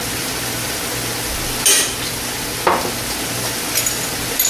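Ground beef frying in a stainless steel skillet with a steady sizzle. A spoon clinks sharply twice, about two and three seconds in, with a few lighter taps near the end.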